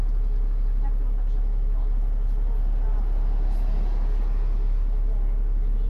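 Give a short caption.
Inside a moving single-deck bus: steady engine and drivetrain drone with a deep rumble, a constant hum and road noise.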